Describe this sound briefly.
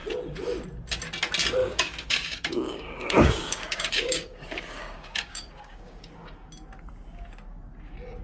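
Metal clicking from hand tools and a bicycle drive chain being worked at the rear wheel of a motorized bicycle.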